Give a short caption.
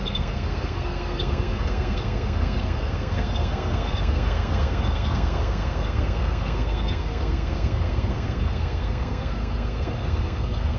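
MSRTC BS6 diesel bus running with a steady low engine rumble.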